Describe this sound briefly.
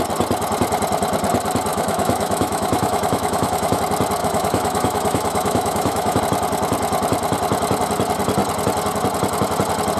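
Daikin type W52 kerosene tiller engine starting by hand.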